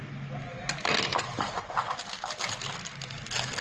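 Handling noise during a phone unboxing: a quick cluster of sharp clicks and crinkles about a second in, then scattered lighter taps and rustles.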